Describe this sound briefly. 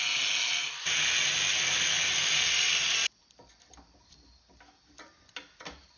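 Angle grinder with a cutoff wheel cutting through a steel mounting bracket.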